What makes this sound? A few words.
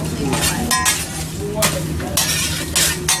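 griddle spatula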